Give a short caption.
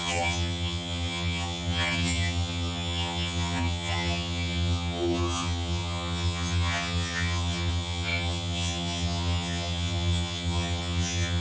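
Fork beating raw eggs in a glass dish, faint, with a few sharp clinks of the fork against the glass.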